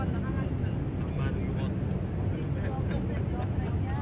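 Steady low drone of an airliner cabin in flight, with several people talking and laughing over it.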